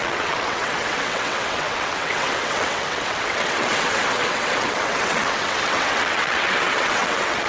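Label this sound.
sea waves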